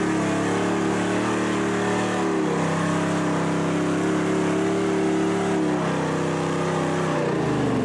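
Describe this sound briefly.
Lifted Chevy Silverado mud truck's LS V8 revving hard as its tyres spin in deep mud.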